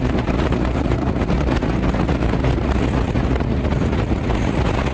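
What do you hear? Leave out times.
Harley-Davidson Iron 883's V-twin engine running steadily at cruising speed, heard from the rider's seat, with wind rushing over the microphone.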